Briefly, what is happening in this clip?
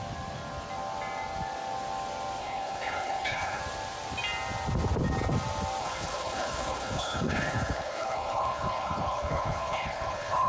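Large tubular metal wind chimes ringing continuously in strong gusty storm wind, many long tones overlapping.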